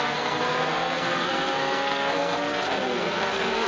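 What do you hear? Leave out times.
Several four-cylinder Super Stock dirt-track race cars running laps, their engines rising in pitch as they accelerate and falling as they back off for the turns, several at once overlapping.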